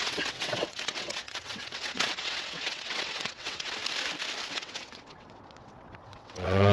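Dry leaves and sticks crackling and rustling as brush is gathered by hand off the forest floor. Near the end a small leaf-blower engine starts and runs loudly and steadily.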